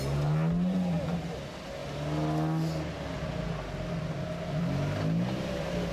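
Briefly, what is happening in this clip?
Ford Fiesta ST rally car's engine idling steadily.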